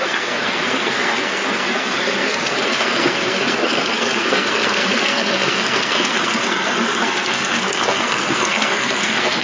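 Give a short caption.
Water splashing and trickling steadily into a koi pond, with a few small splashes here and there.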